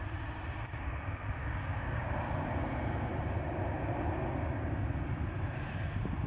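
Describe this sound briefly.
Jet airliner turbofans at takeoff thrust, chiefly a Boeing 737-800's CFM56 engines on the takeoff roll.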